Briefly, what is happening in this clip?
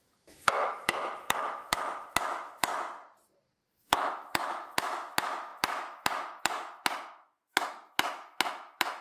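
Mallet blows knocking a glued wooden joint home, a leg seated into its dovetailed rail.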